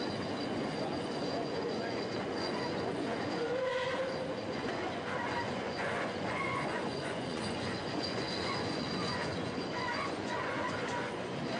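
Puffing Billy's 2 ft 6 in narrow-gauge train running along the track, heard from aboard an open carriage: a steady rumble and rattle of wheels and carriages, with thin wheel squeals coming and going.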